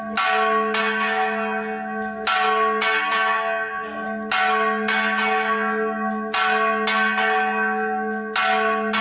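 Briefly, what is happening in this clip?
Church bells of the Basílica de Zapopan rung by clappers pulled on ropes, in a Mexican repique de pino.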